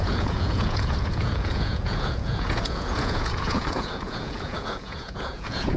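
Mountain bike descending a dirt trail at speed: wind rushing over the camera's microphone with a heavy low rumble, tyres on the dirt, and short knocks and rattles from the bike over bumps.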